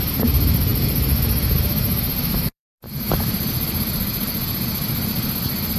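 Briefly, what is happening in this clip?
Air conditioner unit running with a steady low hum.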